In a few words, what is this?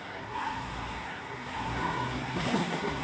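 jeep engine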